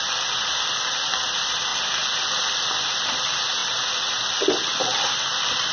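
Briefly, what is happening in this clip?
Broccoli and onions sizzling in a frying pan, a steady hiss.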